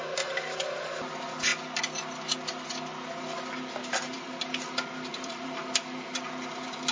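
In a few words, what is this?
trowel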